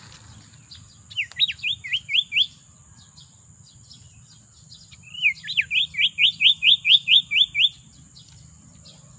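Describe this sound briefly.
Common iora (sirtu) calls: several separate bursts of fast, evenly repeated sharp notes.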